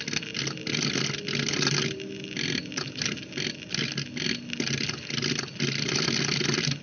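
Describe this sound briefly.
Typing on an Apple II+ keyboard.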